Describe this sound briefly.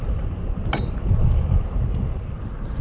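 Wind buffeting the microphone, a heavy low rumble rising and falling.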